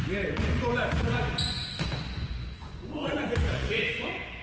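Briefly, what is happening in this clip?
A basketball bouncing on a hardwood gym floor during play: irregular sharp thuds that echo in the large hall, mixed with men's voices.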